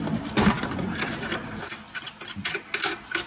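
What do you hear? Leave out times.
Parts of a Ryobi cordless circular saw clinking and rattling as it is handled and taken apart by hand.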